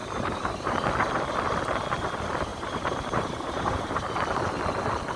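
Steady wind and sea noise on the deck of a fishing boat in high waves, with a faint high-pitched whine behind it.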